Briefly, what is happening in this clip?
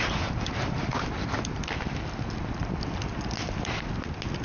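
Wood crackling and snapping: a low rustling background with irregular sharp pops.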